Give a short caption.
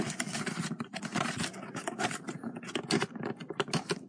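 Cardboard box being handled and worked open by hand: irregular scraping, rustling and tapping of the cardboard.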